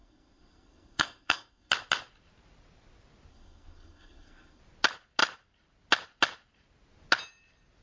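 Pistol shots fired in quick pairs about a third of a second apart: two pairs about a second in, a pause of nearly three seconds, then two more pairs and a single last shot near the end, which is followed by a brief ring.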